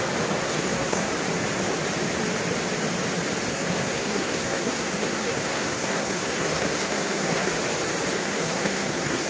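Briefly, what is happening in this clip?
Steady rush of a rocky mountain stream with a thin waterfall splashing onto the boulders.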